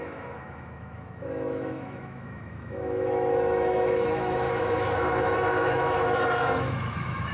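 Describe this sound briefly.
Union Pacific diesel locomotive's air horn sounding the grade-crossing warning, several tones together.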